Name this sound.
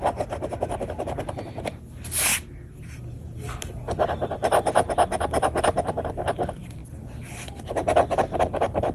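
scratch-off ticket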